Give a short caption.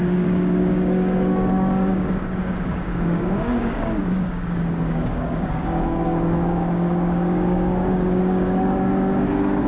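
Renault Clio 182's 2.0-litre four-cylinder engine with a cone filter intake, heard from inside the cabin, pulling hard at speed on track.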